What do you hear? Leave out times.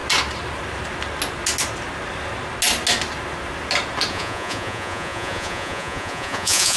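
Ratcheting torque wrench on the cylinder head bolts of a big-block Chevy 454.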